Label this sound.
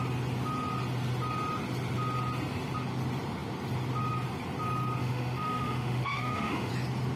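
backup alarm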